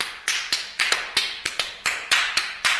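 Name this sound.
percussion beat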